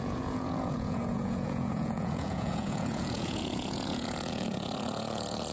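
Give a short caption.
Several small racing-kart engines running hard around a dirt oval.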